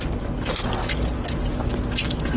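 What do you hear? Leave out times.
Close-miked chewing of LA galbi (marinated short ribs): a run of small, wet mouth clicks.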